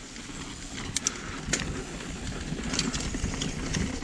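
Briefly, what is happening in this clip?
Mountain bike ridden fast down a rocky dirt trail: wind buffeting the microphone and tyres rumbling over dirt and stones, with frequent clicks and knocks from the bike.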